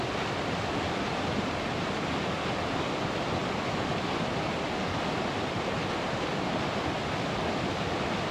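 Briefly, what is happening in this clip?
Flowing river water rushing steadily and evenly.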